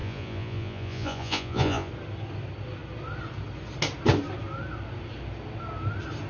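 A person doing push-ups on a concrete floor: a few scattered soft taps and knocks over quiet background. Faint short warbling bird chirps come in between.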